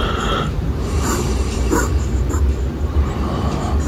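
A fountain pen's medium nib scratching faintly on paper in short downstrokes, pressed hard to test for flex; the nib gives no line variation.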